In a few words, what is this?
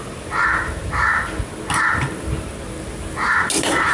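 crow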